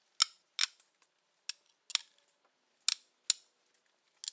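Metal tools and bar stock set down one at a time on a metal machine table: about seven sharp clacks at uneven spacing.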